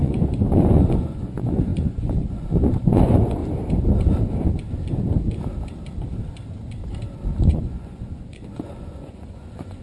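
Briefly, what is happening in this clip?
A mountain bike rattling and knocking over a rocky trail.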